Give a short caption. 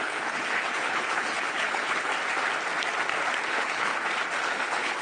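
Large audience applauding steadily in a standing ovation.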